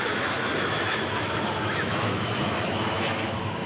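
Jet noise from Aero L-39 Albatros jet trainers flying overhead in a formation display: a steady, loud engine noise that eases a little near the end.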